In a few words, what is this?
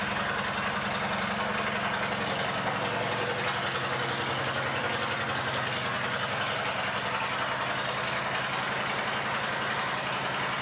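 motorcycle engine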